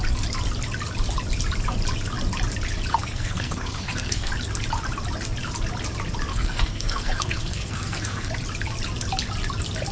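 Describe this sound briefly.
Water dripping from a leaking tap into a concrete sink: many small, irregular drips over a low steady hum.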